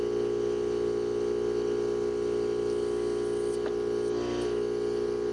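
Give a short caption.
Vacuum pump of a desoldering station running with a steady electric hum, sucking solder off a dimmer switch's triac pins.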